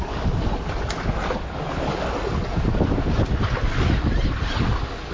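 Wind buffeting the microphone on an open boat at sea, a steady low noise with the wash of choppy waves beneath it.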